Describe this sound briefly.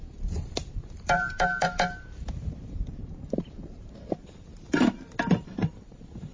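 Cooked carrot-and-rice pilaf rustling as it is mixed by hand and scooped from a stainless steel bowl into a metal pot, with scattered clicks and knocks of the metal vessels.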